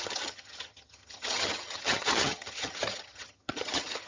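Clear plastic bag wrapping crinkling in several bursts as it is pulled off a scented-candle box.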